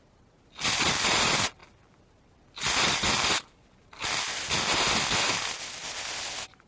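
Aerosol spray paint can hissing in three bursts: two short sprays of under a second each, then a longer spray of about two and a half seconds that drops a little in level before it stops.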